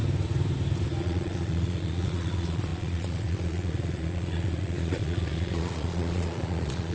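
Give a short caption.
An engine running steadily.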